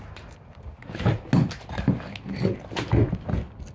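Footsteps crunching and knocking over rubble and loose, rotten floorboards: a run of irregular short knocks starting about a second in, loudest near three seconds. The floor underfoot is weak enough that it feels about to give way.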